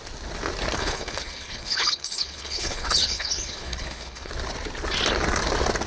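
Common starlings flapping their wings and scuffling as they jostle over a ground feeder: irregular bursts of wingbeats, busiest and loudest near the end.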